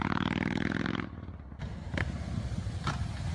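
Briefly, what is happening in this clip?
Harley-Davidson Breakout motorcycles' V-twin engines running loud through their exhausts, a deep rumble that rises and falls with the throttle.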